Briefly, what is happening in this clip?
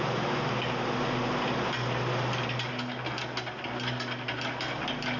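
Antique geared drill press running, its bit drilling through a thin metal plate.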